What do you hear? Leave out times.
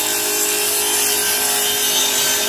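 Table saw running and ripping a sheet of plywood: a steady motor whine under the continuous noise of the blade cutting through the wood.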